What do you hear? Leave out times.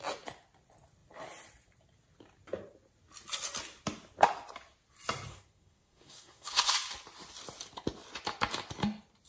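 Slime and soft clay being handled and pressed into a glass tray.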